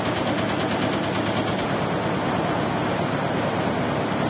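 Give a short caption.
High-speed all-across perforating press punching sheet metal: a rapid, even stream of punch strokes over a steady machine hum, unchanging throughout.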